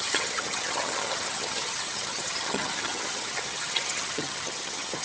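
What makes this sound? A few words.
kayak paddle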